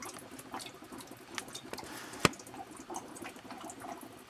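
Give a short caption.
Glass demijohns of red grape must in active fermentation, giving a continuous fine crackle of fizzing and bubbling as carbon dioxide rises through the must and escapes through the water airlocks.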